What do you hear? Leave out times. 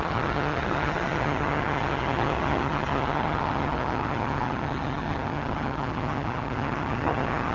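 Steady city street traffic noise, a continuous rumble of passing road vehicles.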